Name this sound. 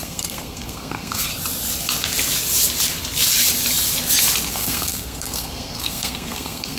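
dog chewing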